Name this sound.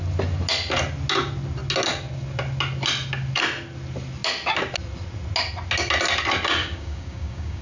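torch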